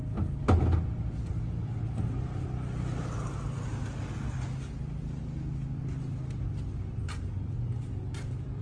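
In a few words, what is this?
vehicle engine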